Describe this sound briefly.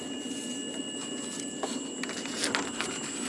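Rotor-sail cylinder spinning on its electric drive base, running smoothly: a steady hum with a constant high whine, and a few short clicks.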